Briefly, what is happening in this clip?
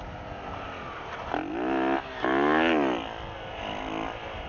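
Small semi-automatic motorcycle engine revving up and down in three throttle bursts.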